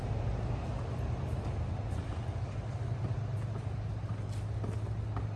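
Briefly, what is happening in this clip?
City street traffic.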